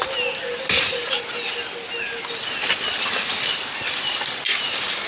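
Four sharp knocks or cracks, spaced a second or more apart, with faint bird chirps in between.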